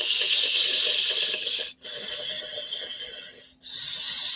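Steady hiss of steam from an approaching steam locomotive, cutting out briefly about two seconds in and again almost two seconds later.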